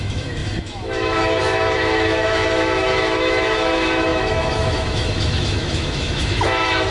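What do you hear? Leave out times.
Air horn of an approaching CSX GE C40-8W diesel locomotive sounding the grade-crossing signal: two long blasts, a short one.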